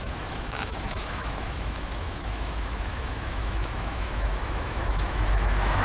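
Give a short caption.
Steady high-pitched chirring of insects in the grass.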